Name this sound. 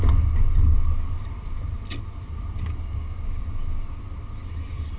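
car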